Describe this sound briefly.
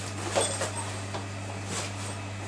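Folding aluminium-framed solar panel being pulled out of its fabric carry bag.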